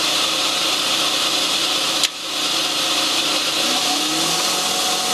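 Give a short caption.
Belt grinder with a 40-grit belt grinding the faces of flat pieces of 1095 and 15N20 steel clean of scale: a steady grinding hiss over the machine's hum.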